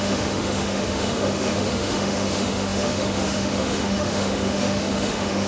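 Saygül Tarım raisin lifting and winnowing machine running steadily as it takes up dried raisins, a constant even drone over a broad rushing noise; it is working at its proper setting.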